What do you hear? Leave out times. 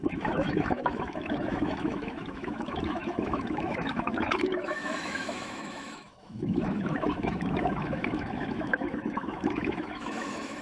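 Scuba diver breathing through a regulator underwater.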